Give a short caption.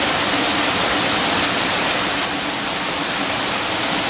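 Heavy rain pouring down in a steady, dense hiss, with a faint low hum underneath for most of the time.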